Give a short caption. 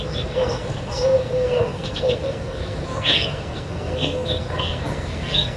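Birds chirping in many short, high notes, with a lower call repeating in short notes underneath, over a steady low background rumble.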